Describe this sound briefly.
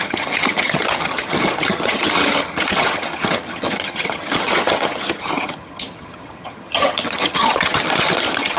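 Foil-lined snack bag crinkling as fingers dig through the small crackers inside, in three bursts of rustling separated by short pauses.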